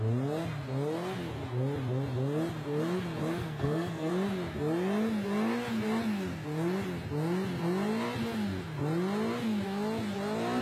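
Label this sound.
car burnout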